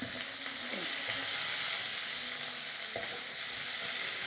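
Cut vegetables (potato, capsicum and beans) sizzling in hot oil in a kadai, stirred with a steel ladle that scrapes against the pan now and then: a steady frying hiss.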